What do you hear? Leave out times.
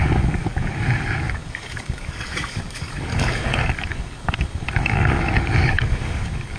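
A hooked trout splashing and thrashing in the water as it is drawn into a landing net, with water sloshing around the net and a few sharp knocks. Wind rumble on the microphone runs underneath.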